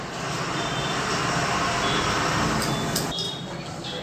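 A passing road vehicle: a rushing noise that builds over about two seconds, then drops away about three seconds in.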